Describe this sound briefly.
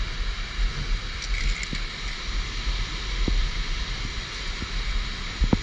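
Waterfall rushing steadily close by, with frequent sharp clicks and knocks of via ferrata carabiners and gear against the steel cable and rock, and a low rumble of wind and handling on the microphone.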